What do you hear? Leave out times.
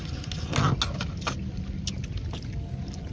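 Eating at a meal: irregular sharp clicks of chopsticks and a ladle against ceramic bowls and a metal pot, with soup being sipped, over a steady low rumble.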